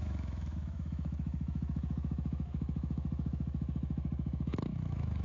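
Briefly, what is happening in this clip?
Yamaha YBR 250's single-cylinder four-stroke engine through an Akrapovic exhaust, ridden hard and repeatedly rising and falling in pitch.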